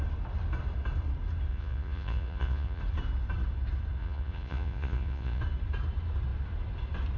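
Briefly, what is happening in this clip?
Freight train's gondola wagons rolling past: a steady heavy rumble with a continual clickety-clack of wheels over rail joints.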